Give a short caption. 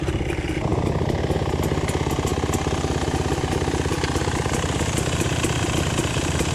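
Pickup truck driving along a road, heard from inside the cab.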